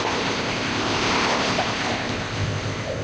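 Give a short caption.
A boat engine runs at a steady hum over open water.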